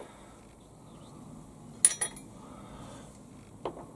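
Steel workshop parts clinking together as they are handled: a sharp metallic clink about two seconds in with a quick second one, then a few lighter clicks near the end.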